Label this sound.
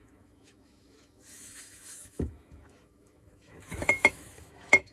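power driver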